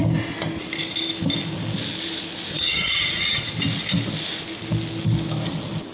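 Wingko batter of glutinous rice and grated coconut sizzling in a hot multi-cup wingko pan, with a metal spoon clinking and scraping against a steel saucepan several times as batter is scooped out.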